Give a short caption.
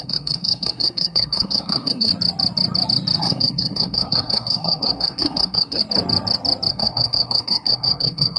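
A cricket chirping steadily.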